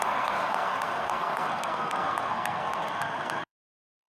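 Arena crowd applauding in reaction to an ippon in a judo bout, with many sharp individual claps over the crowd noise. It cuts off suddenly near the end.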